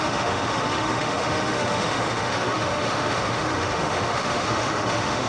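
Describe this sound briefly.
Small Harbor Freight metal-cutting band saw running steadily as its blade cuts through steel bar stock; the saw is almost worn out.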